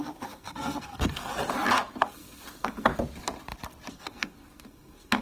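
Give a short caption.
A scrap-wood block being pulled out of a plastic water container and the container handled.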